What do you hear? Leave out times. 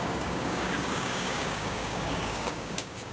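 Steady street traffic noise, with occasional clucks from caged chickens and short knocks and rattles as the wooden-and-wire chicken cages are handled.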